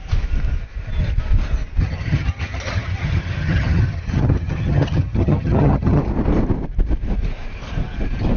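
Wind buffeting the camera microphone: a loud, gusting low rumble that rises and falls irregularly.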